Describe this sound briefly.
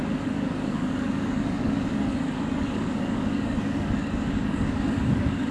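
Train running with a steady rumble and a low hum.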